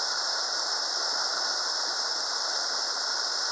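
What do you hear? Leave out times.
Whitewater rapids pouring over a rocky ledge close by: a steady, even rush of water with no breaks.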